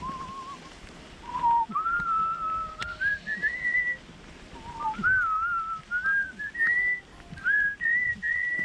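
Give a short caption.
A person whistling a tune: one clear note that slides and steps up and down in short phrases, with brief pauses between them.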